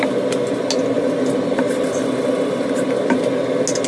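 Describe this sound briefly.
Kitchen utensils at work: scattered clicks and clinks of plastic measuring cups and a spoon against a non-stick pot over a steady low hum.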